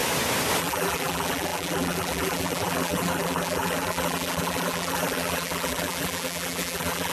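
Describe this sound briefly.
Steady, even rush of ocean surf.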